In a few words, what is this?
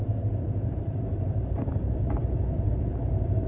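truck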